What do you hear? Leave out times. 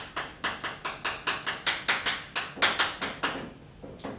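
Chalk writing on a blackboard.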